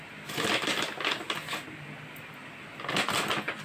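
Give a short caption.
Airsoft BBs poured from a plastic bag into a palm and jiggled in the hand, with the bag rustling.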